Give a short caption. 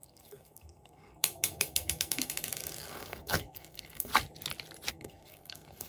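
Glossy slime being folded and squeezed by hand in a glass dish, giving sharp wet pops and clicks. There are a few single pops.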